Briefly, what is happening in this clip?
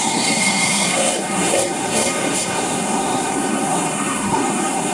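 Electric nail drill with a grinding bit running against the nail, a steady motor whine over the fan noise of a nail dust extractor.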